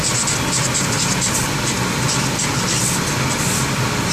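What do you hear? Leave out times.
Felt-tip marker writing on poster board: a string of short scratchy strokes as letters are written out, over a steady low background hum.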